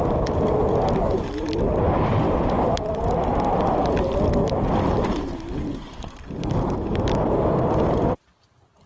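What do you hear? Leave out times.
Nukeproof Scalp downhill mountain bike ridden fast down a rough dirt trail: a dense rumble of tyres and bike rattle over the ground, mixed with wind rushing over the exposed camera microphone.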